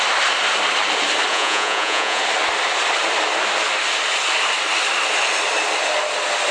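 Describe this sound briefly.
Airbus A400M Atlas's four Europrop TP400-D6 turboprop engines running as the transport comes in to land and rolls down the runway.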